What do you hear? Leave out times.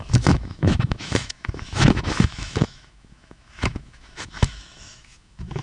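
Handling noise from fingers bumping and rubbing against the recording phone.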